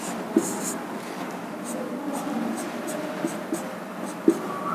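Whiteboard marker drawing on a whiteboard: faint squeaking and scratching in short strokes, with a couple of small taps.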